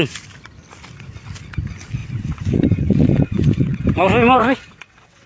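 A person's voice giving two drawn-out calls: a loud held note right at the start and a wavering one about four seconds in. A low rumbling noise runs in between.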